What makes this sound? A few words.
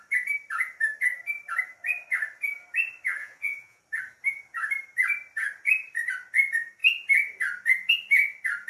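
bulbul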